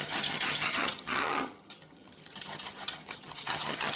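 Knife sawing through a crusty, oven-warmed baguette on a plastic cutting board, the crust crackling in rapid ticks. A louder rasp comes just over a second in, then a short lull before the sawing resumes.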